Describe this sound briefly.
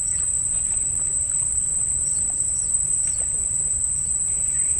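Insects droning in one steady, unbroken high-pitched whine, with scattered short bird chirps over it.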